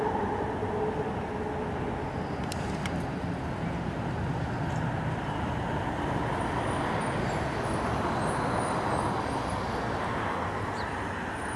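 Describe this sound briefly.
Street traffic: a car drives past close by.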